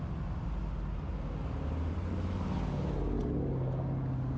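Loud vehicle engine running, its pitch rising as it revs up about two seconds in and then holding at the higher speed.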